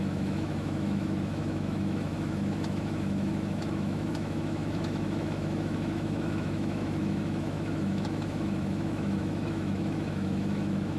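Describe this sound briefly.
Allis-Chalmers G tractor's rear-mounted four-cylinder gasoline engine running at a steady speed while the tractor drives along.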